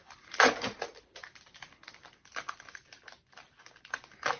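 A Panini football card pack being opened and its cards handled: light, irregular crinkling of the wrapper and small clicks of cards, with one louder crackle about half a second in.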